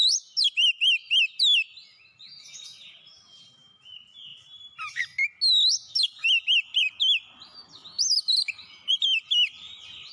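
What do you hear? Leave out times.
Oriental magpie-robin singing: loud phrases of sharp, bending whistles and quick repeated chirps, broken by short pauses.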